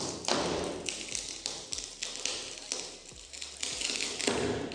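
Pry bar working at a sliding door's metal top rail: a rapid, irregular run of metal knocks, scrapes and taps, in an echoing empty metal box body.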